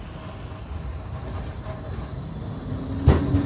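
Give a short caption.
A tram pulling in on its rails.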